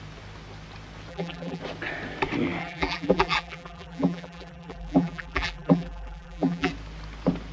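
A man eating beans and bread greedily: a spoon clinks and scrapes on a plate, with chewing. The clicks come irregularly, starting about one and a half seconds in.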